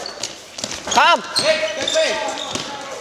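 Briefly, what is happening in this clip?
Indoor korfball play in a sports hall: thuds of the ball and players' footfalls on the court, with indistinct shouting voices, all echoing in the hall.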